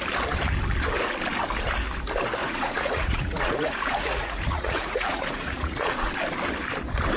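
A hooked fish thrashing at the surface, making irregular splashes in quick succession, with a low wind rumble on the microphone.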